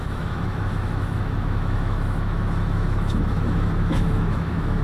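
Vehicle engine running steadily at low speed as it rolls slowly, heard from inside the cabin as a low hum, with a couple of light clicks past the middle.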